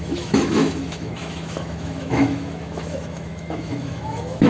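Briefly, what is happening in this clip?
Background voices of children and adults talking, with a few sharp knocks.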